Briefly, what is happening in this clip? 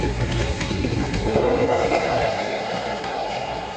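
Reading & Northern 2102, a 4-8-4 steam locomotive, approaching and passing close by.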